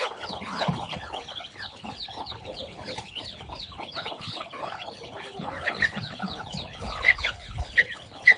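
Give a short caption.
A flock of chickens foraging: hens clucking over a steady chatter of chicks peeping.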